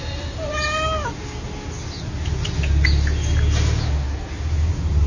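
A sick, paralyzed cat meows once about half a second in, a short call that drops in pitch at the end. Later a low rumble and a few light clicks follow.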